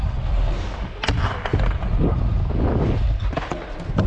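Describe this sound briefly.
Stunt scooter rolling over skatepark ramps with a steady low rumble, broken by several sharp clacks as its deck and wheels strike the ramp.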